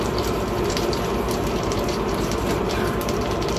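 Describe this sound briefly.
Steady hum of a countertop electric infrared burner's cooling fan, with faint scattered crackles of butter heating in a frying pan on medium-high.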